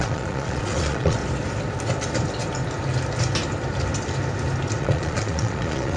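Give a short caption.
Hand-cranked stainless-steel food mill pressing cooked tomatoes: wet squelching of the pulp being forced through the perforated disc, with a few sharp metal clicks from the turning blade and crank. A steady low hum runs underneath.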